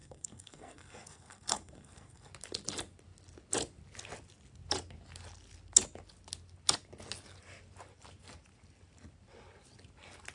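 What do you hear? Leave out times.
Clear plastic mould tray crinkling and clicking as soft clay cubes are pushed out of it. Later, glossy slime is squeezed and stretched by hand, with small sticky pops and crackles.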